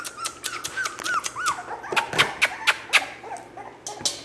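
Three-and-a-half-week-old puppies whining and yipping in short, high squeaks, most of them in the first half. Sharp clicks run underneath and turn into a quick, even ticking near the end.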